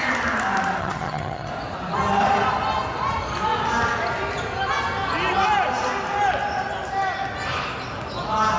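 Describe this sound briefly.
A basketball bouncing on a gymnasium's hardwood floor during play.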